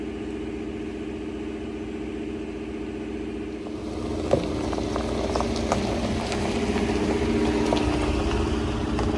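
Vehicle engine running at a steady pitch, getting a little louder about four seconds in, with a few light clicks.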